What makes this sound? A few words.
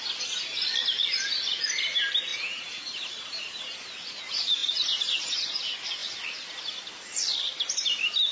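bird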